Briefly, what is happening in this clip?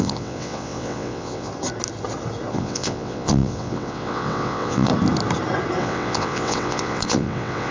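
Scattered sharp clicks and light rattles over a steady low hiss.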